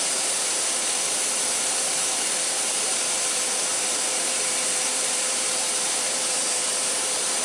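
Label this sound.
shop vacuum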